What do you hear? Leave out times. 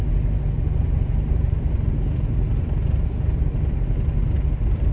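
Toyota Tarago (Previa) van's engine idling, heard from inside the cabin as a steady low rumble.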